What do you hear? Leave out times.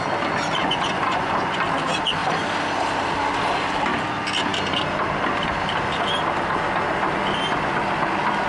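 Komatsu PC200LC excavator's diesel engine running steadily.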